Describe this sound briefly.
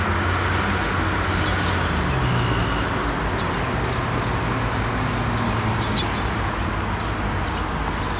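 Steady low engine rumble with a wash of vehicle noise and birds chirping.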